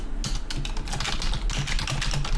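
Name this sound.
keyboard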